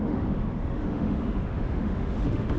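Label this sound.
traffic noise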